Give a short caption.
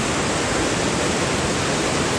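Fast-flowing river water rushing over a shallow stony bed: a steady, even rush with no change in level.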